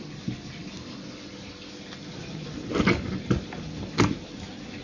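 Drinking glass pressed through tomato slices onto a wooden cutting board: a few sharp knocks and taps about three to four seconds in, over a steady faint hiss.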